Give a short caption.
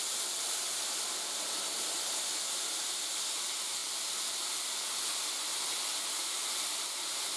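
Steady hiss of steam escaping from SR no 34028 Eddystone, a Bulleid West Country class Pacific steam locomotive, with no exhaust beats.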